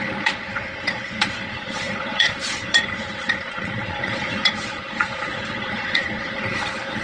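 Wooden spatula stirring chicken wings and chestnuts in a cooking pot, knocking against the pot about ten times at irregular intervals, the loudest about two and a half seconds in.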